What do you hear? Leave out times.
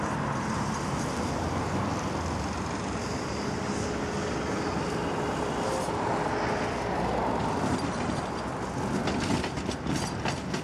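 Tatra trams running past on street track: steady wheel-on-rail rumble with a quick run of clicks over rail joints.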